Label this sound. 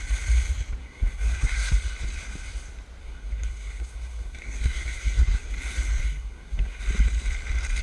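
skis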